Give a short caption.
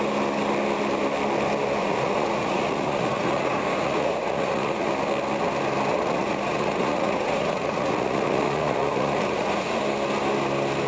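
Helicopter running on the ground, a steady, unbroken engine and rotor sound.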